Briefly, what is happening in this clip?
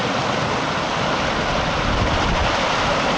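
River water rushing and splashing in a steady, continuous flow, with a few brief low rumbles.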